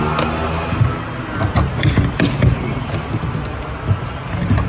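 Cartridges being pressed by hand into an AK-47 magazine, each one going in with a sharp metallic click. The clicks are irregular, several close together in the middle.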